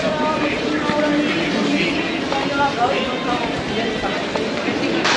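Background chatter of several people talking at once, faint and overlapping, over a steady wash of outdoor street noise.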